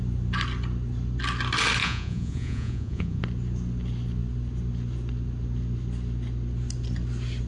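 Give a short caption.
Metal imitation jhumka earrings clinking as they are handled: a few scattered light metallic clinks.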